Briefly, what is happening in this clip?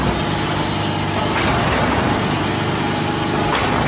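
Silo corrugated-sheet roll forming machine running, with a steady motor hum.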